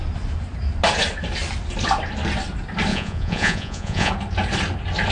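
Peanut oil pouring from its container into an aluminium deep-fryer pot, starting abruptly about a second in and running on as an irregular gurgling pour.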